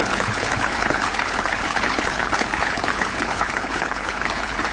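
Large crowd applauding: dense, steady clapping from many hands.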